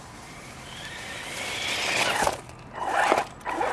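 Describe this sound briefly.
RC car driving across grass and dry fallen leaves.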